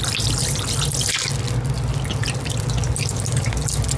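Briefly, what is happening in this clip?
Liquid dribbling from a squeeze bottle onto a soap-soaked sponge, with fine crackling and dripping from the suds.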